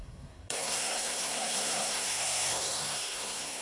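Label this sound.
power drill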